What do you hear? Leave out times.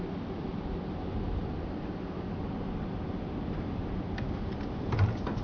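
Automatic curry puff (karipap) making machine running, a steady mechanical hum from its motors and dough conveyor.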